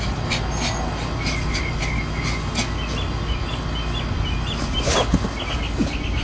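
Small birds calling in short, repeated series of chirps, over a steady low rumble. Scattered light clicks and scuffles come from two dogs play-wrestling on grass, loudest about five seconds in.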